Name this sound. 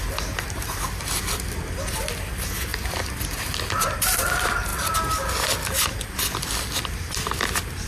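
chicken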